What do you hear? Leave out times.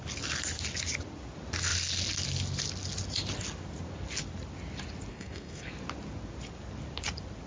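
Slime being stretched and pressed down into a dish of other slimes, giving faint sticky crackles and squelches.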